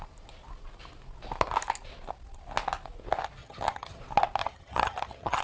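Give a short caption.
Close-up crunching as hard, brittle sticks are bitten and chewed.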